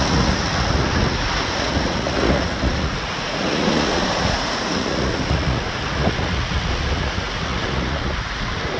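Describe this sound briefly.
Ocean surf breaking and washing over lava rocks, swelling and easing in repeated surges, with wind buffeting the microphone.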